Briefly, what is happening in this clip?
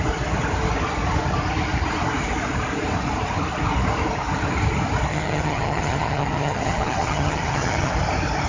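Fast white-water rapids of a mountain river rushing loudly and steadily.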